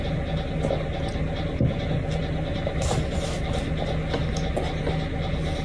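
A plastic drink bottle set down on a table with one dull thump about one and a half seconds in, over a faint steady room hum. A brief soft rustle follows about a second later, with small scattered ticks.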